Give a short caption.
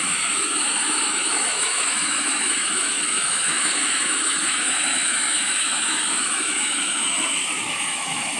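Mountain stream water running and splashing over rocks and small cascades: a steady rushing, with a steady high-pitched hiss over it.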